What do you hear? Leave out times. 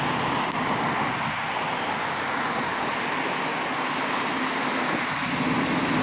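Regional train of n-Wagen coaches rolling past, pushed by an electric locomotive at the rear.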